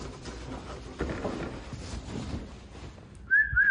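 A person whistles once near the end, a short note that rises slightly and then falls away. Before it there is only faint rubbing and handling noise from a rag being wiped over the scooter's handlebar.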